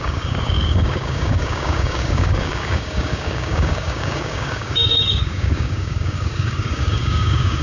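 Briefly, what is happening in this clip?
Riding a motorbike through city traffic: a steady low rumble of engine and road noise.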